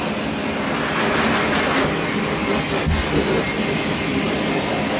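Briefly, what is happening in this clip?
Hose-fed dog grooming dryer blowing a steady rush of air over a wet puppy's coat, the hiss swelling and easing as the nozzle is moved.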